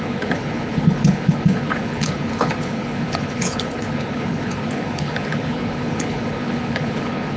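Light metallic clicks and taps of a pick working inside a brass padlock. A short cluster of louder clicks comes about a second in, then lighter scattered ticks follow.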